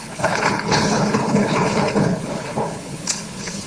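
Legislators applauding by thumping their desks, a dense, rapid patter that starts just after the announcement and thins out near the end.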